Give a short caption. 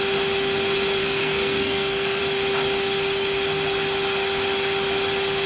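Electric dog-grooming machine running steadily through a hose worked over a Tibetan Mastiff's thick coat: a constant motor whine and rush of air.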